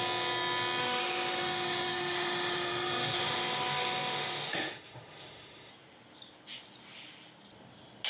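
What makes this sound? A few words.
table saw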